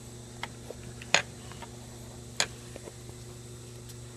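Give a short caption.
A few short, sharp clicks and a duller knock from small objects being handled on a desk, over a steady low hum.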